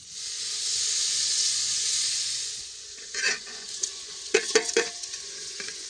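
Food sizzling in hot oil, loud for about two and a half seconds and then dying down to a lower sizzle. A few sharp knocks come around the middle.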